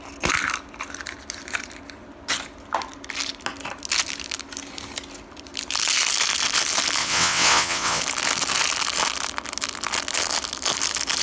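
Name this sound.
candy wrapper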